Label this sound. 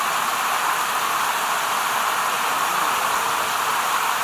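rushing noise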